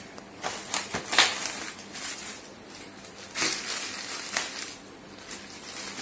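Plastic packaging bag crinkling and crackling as it is handled, in irregular bursts, the loudest about a second in.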